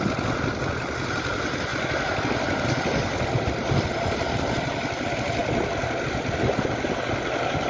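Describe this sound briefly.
The 12 HP single-cylinder diesel engine of a power tiller running steadily under load as it churns through flooded paddy mud, with a fast, continuous knocking beat.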